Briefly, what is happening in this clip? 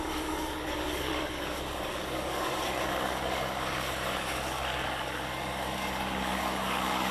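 Westland Wasp helicopter's turbine and rotor running as it flies in low and comes down to land on grass.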